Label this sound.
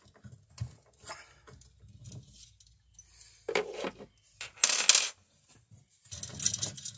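electrical receptacle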